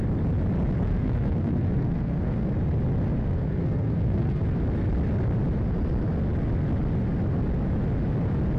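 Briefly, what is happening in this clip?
Wind buffeting a vehicle-mounted camera's microphone, with road rumble, while riding along a dirt road. The noise is loud and steady.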